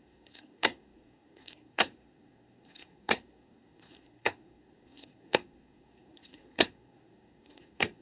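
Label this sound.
trading cards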